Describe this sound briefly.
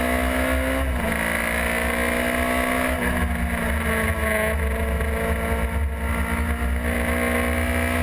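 Chevron B16 sports-racing car's engine at full racing speed, heard from inside the cockpit. Its pitch climbs under acceleration and drops sharply at each gear change, again and again.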